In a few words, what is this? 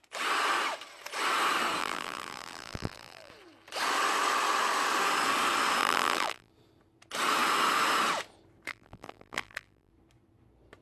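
impact driver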